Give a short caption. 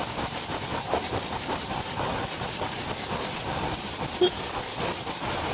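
Compressed-air paint spray gun hissing in many quick on-off bursts as the trigger is pulsed while spraying paint onto a car's alloy wheel.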